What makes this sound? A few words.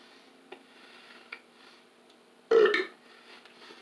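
burp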